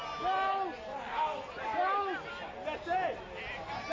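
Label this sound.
shouting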